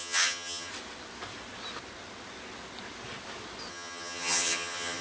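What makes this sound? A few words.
eating tempura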